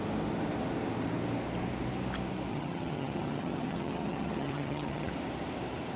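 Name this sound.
generator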